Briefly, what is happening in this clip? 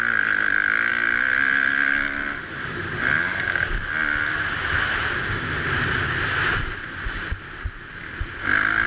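Dirt bike engine revving up and easing off over and over as it is ridden around a motocross track, with wind rush on a helmet-mounted camera.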